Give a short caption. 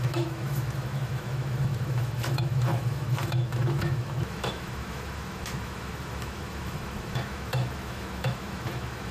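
Large stainless-steel kettle mixer churning waffle batter: a steady motor hum with scattered clicks and knocks.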